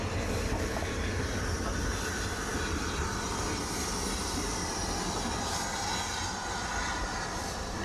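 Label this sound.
steam locomotive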